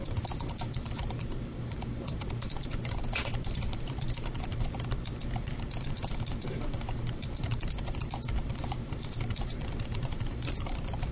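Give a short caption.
Typing on an Apple aluminum "chiclet" keyboard: a quick, irregular run of light, high-pitched taps from its low-profile scissor-switch keys.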